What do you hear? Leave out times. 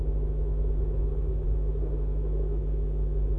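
Steady low rumble with a constant hum, unchanging throughout, with no distinct calls or knocks standing out.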